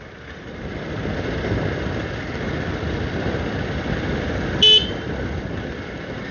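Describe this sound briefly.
Motorcycle ride noise.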